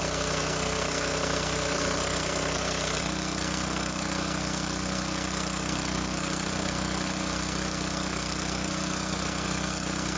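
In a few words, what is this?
water pump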